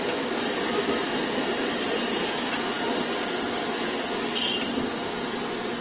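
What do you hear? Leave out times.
Fukui Railway 770-series tram running on street track, heard from inside the front of the car, with a steady running hum.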